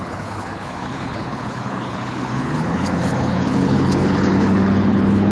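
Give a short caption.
Steady road traffic on a busy city street.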